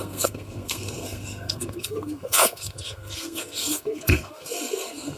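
Close-up eating sounds of dal and rice eaten by hand: wet chewing and lip smacking, with fingers mashing rice on a steel plate. Two sharp clicks stand out, one about two seconds in and a louder one about four seconds in.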